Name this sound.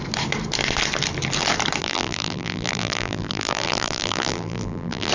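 plastic wrapper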